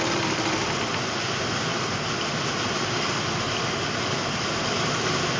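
Overlock (serger) sewing machine running steadily at speed, freshly oiled after a jam caused by thread caught in its mechanism, and running with less noise.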